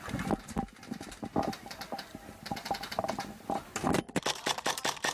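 Airsoft gunfire: scattered sharp shots, then about four seconds in a rapid string of shots, roughly eight a second, lasting just over a second.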